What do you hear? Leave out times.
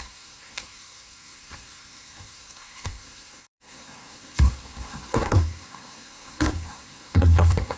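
Scattered footsteps and handling noises.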